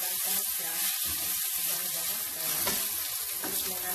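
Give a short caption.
Red and green bell pepper pieces sizzling in hot oil in a stainless steel frying pan, stirred and pushed around with a plastic spatula that scrapes and taps the pan now and then.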